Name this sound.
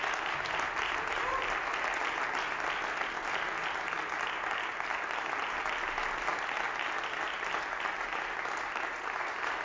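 audience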